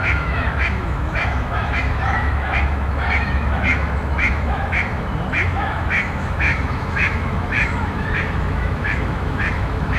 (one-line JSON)
{"title": "Werden, Essen, Deutschland - essen, werden, brehm island", "date": "2014-04-18 15:00:00", "description": "Auf dem Fussweg an der Stadtmauer. Der Klang der Enten, Fussgänger und ein bellender Dackel an einem sonnigen aber windigem Tag.\nProjekt - Stadtklang//: Hörorte - topographic field recordings and social ambiences", "latitude": "51.39", "longitude": "7.00", "altitude": "52", "timezone": "Europe/Berlin"}